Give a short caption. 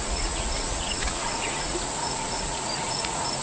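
Chorus of crickets and other insects: a steady high-pitched hiss with a fast, regular train of chirps running through it.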